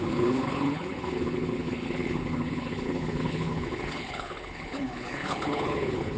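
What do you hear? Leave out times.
Two-stroke stand-up jet ski engine running under way, its pitch rising and falling several times as the throttle changes, with water spray hissing around the hull.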